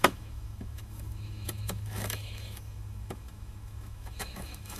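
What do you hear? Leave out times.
Irregular sharp clicks and knocks as a metal hive tool prys and scrapes at the wooden frames and wax comb of a beehive, over a faint steady low hum.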